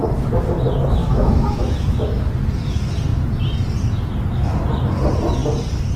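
Chicks peeping in many short high chirps while a hen clucks.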